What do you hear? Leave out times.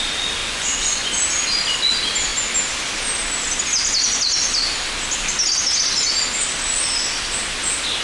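Songbirds singing over one another, a busy mix of short whistled phrases, chirps and rapid trills with brief lulls between.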